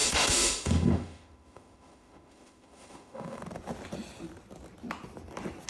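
Pneumatic upholstery staple gun firing several quick shots with a hiss of air in the first second, driving 6 mm staples through the seat cover into the plastic seat base. After a pause, faint rustling as the cover is handled.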